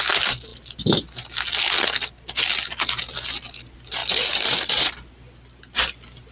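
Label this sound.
card packaging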